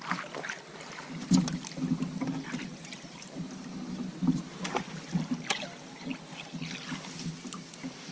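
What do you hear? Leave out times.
Small fishing boat on the water: scattered clicks and knocks from gear and water against the hull.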